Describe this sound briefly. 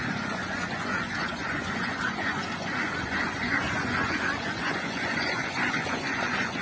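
A large flock of Kerala ducks quacking together, a dense, continuous chatter of many overlapping calls.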